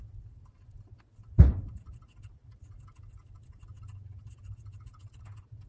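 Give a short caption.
Mini tube cutter scoring thin brass tubing: a faint run of light clicks and scratches as the tube turns against the cutting wheel.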